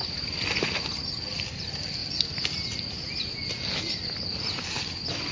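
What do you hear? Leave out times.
An insect trills steadily at a high pitch throughout. Over it come scattered short scrapes and rustles of hands working through dry, crumbly soil.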